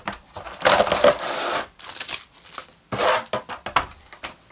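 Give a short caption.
Cardboard display box and clear plastic packaging tray being opened and handled: rustling, crinkling and scraping mixed with many small clicks and taps.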